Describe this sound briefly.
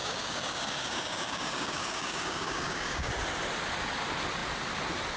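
Steady rush of a mountain waterfall pouring down a rocky gully.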